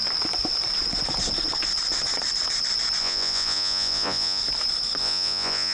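Insects trilling in one steady, high, unbroken note, with scattered footsteps and light clicks on leaf-littered ground.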